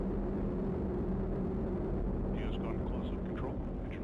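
Atlas V rocket in powered ascent, its RD-180 main engine and four solid rocket boosters running as a steady, rumbling noise. Faint voice chatter joins from about two and a half seconds in.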